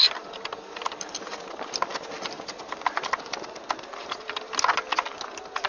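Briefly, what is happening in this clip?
Irregular scraping and clicking of loose soil and small stones being dug and scooped out of a trench with a plastic hand scoop and spade, with a few sharper knocks.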